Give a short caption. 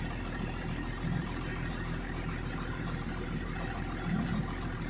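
A steady low engine hum at an even pitch.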